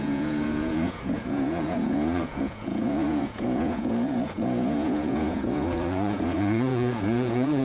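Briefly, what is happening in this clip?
Dirt bike engine revving up and down under load on a steep climb, the pitch rising and falling with the throttle.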